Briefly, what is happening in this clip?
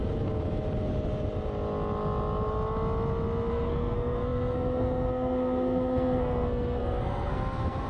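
Onboard sound of a BMW S1000RR inline-four sportbike ridden hard on a racetrack. The engine note climbs in pitch through long pulls and drops with gear changes and off-throttle moments, over heavy wind rush on the camera microphone.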